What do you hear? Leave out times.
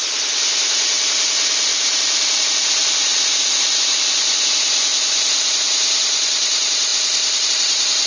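Homemade 2x72 belt grinder running while steel plate is pressed against the abrasive belt, giving a loud, steady, high hiss of grinding.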